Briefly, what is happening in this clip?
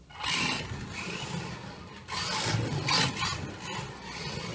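Small electric drive motor of a 1:20 CCP Real Drive toy RC car whirring as the car drives, its tyres rasping on rough concrete.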